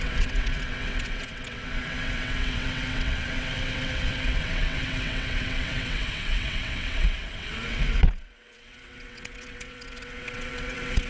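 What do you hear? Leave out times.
A 440 cc two-stroke racing snowmobile engine running at high, steady revs, heard from on board the sled.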